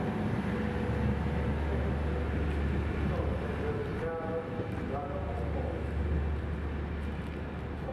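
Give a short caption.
A rake of passenger coaches rolling past at a station, a steady rumble of wheels on rail with a low hum beneath that lasts throughout.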